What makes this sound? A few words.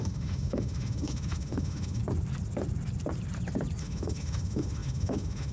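footsteps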